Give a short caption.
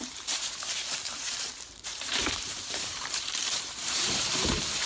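Footsteps crunching through dry leaf litter on a dirt trail: irregular crackling steps.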